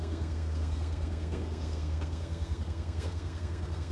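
1962 Ford C750 cabover's 332 Y-block V8 running, heard from inside the cab. About two and a half seconds in, the steady low rumble turns into a rapid, even pulsing.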